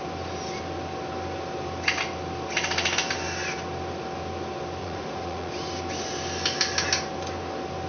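Cordless drill/driver driving screws into 2x4 framing lumber in two short bursts, one about one and a half seconds in and one about five and a half seconds in, each ending as the motor winds down.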